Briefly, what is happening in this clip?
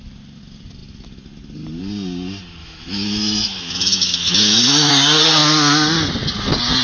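Motocross bike coming across the field.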